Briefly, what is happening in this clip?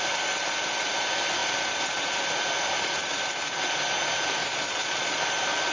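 Drill spinning a 2-inch power-sanding disc against a Red Mallee burl turning on the lathe: a steady sanding hiss with a thin whine through it.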